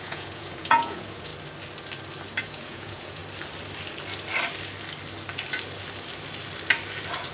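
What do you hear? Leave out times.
Masala-coated halved boiled eggs sizzling in shallow oil on a dosa tawa over a low flame, with a few sharp taps and scrapes of a metal spatula turning them.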